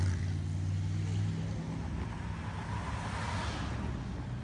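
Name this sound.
car engine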